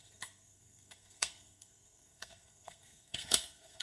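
A handful of short, sharp plastic clicks and taps, the loudest about three and a half seconds in: an OtterBox case being snapped around an iPhone.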